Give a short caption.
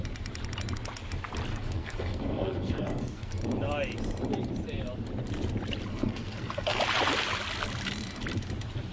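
Wind rumbling on the microphone, a steady low noise, with faint, indistinct voices in the background.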